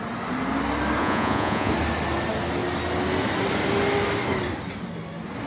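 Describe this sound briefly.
Peterbilt 320 garbage truck with an Amrep HX-450 automated side-loader working the curb. The diesel engine revs up several times with a rising hydraulic whine as the arm cycles, and sharp bangs and clanks come from carts being gripped, dumped and set down.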